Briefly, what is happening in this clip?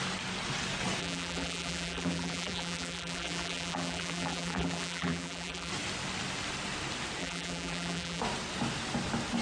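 Sliced onions, green chillies, ginger and garlic sizzling steadily in a non-stick pan while being sautéed until soft. A wooden spatula stirring them scrapes and knocks against the pan now and then.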